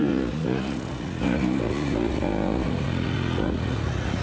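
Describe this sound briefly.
Dirt bike engine being ridden hard, its revs rising and falling over and over with throttle and gear changes.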